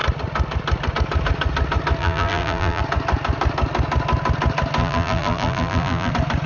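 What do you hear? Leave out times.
Single-cylinder diesel engine of a Hinota HG Gold 155 DI walking tractor running under load as it pulls a plough through dry soil, with a rapid, even firing beat.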